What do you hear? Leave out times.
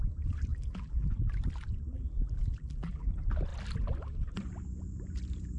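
Kayak paddle strokes in salt water: the blades splashing and water dripping and trickling off them alongside a sea kayak.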